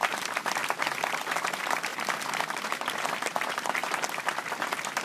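Audience applauding: many hands clapping in a dense, steady wave.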